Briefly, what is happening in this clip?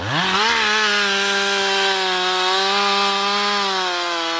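Husqvarna 560XP two-stroke chainsaw idling.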